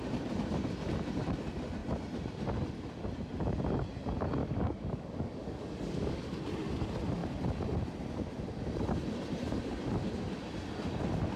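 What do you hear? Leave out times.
Freight train rolling past close by: a continuous rumble of cars with a steady run of wheel clicks over the rail joints.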